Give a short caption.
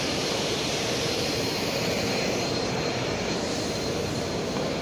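Steady rushing background noise at an even level, with a faint high, steady whine running through it.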